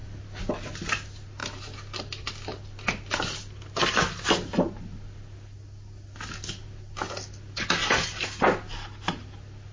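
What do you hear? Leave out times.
Paper leaflets rustling and crackling in the hand as they are held up and leafed through, in short irregular bursts, with a few light knocks, over a steady low room hum.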